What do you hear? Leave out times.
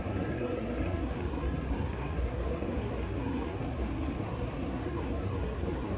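Taipei Metro train running, heard inside the passenger car: a steady low rumble of wheels on rail.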